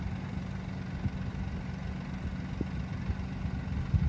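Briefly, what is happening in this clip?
A parked Mini Cooper Convertible's engine idling with a steady low hum.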